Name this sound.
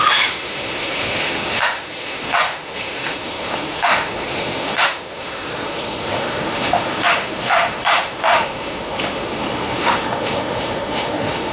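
frying pan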